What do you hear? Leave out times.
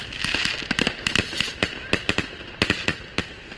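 Many fireworks going off at once.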